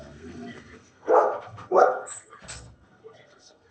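A dog barks twice, loudly, about half a second apart, a little over a second in.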